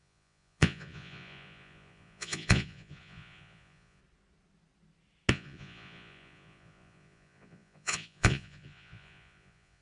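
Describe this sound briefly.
Aerial fireworks going off: about ten sharp, loud bangs at irregular intervals, some in quick pairs, with a hissing trail after several of them.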